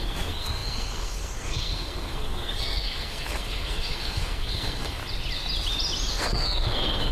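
Songbirds singing in spring woodland: thin whistled phrases that glide up and down, including a falling whistle near the end. Rustling of clothing and gear near the end.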